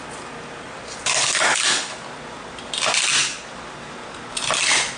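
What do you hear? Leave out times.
A ceramic knife slicing raw beef on a wooden cutting board.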